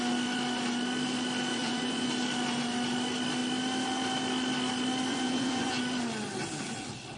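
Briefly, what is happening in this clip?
Usha Colt Plus MG 3772 750-watt mixer grinder's motor spinning its small stainless-steel jar, grinding garlic with a little water into a paste.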